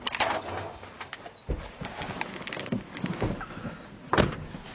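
Scattered clunks, knocks and rustling from someone moving about in and around a pickup truck's cab, with one loud bang about four and a half seconds in.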